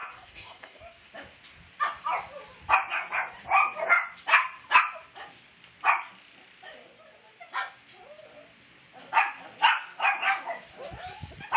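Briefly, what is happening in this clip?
Puppies yipping and whining in clusters of short, high calls, with brief lulls between the clusters.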